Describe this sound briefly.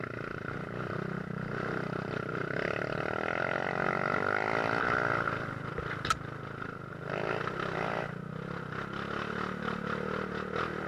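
Dirt bike engine running on a rough trail, the revs rising and falling with the throttle, with rattling and clatter from the bike over the bumps.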